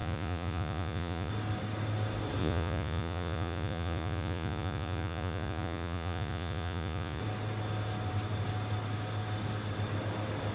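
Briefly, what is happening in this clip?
Water spraying steadily from a hand-held hose sprayer onto a small wet dog and the stainless steel tub floor, with a low steady hum underneath.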